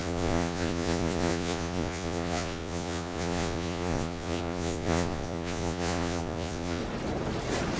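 A room shaking in an earthquake: fusuma sliding doors and the wooden house frame rattle and clatter without a break, over a continuous rumbling noise.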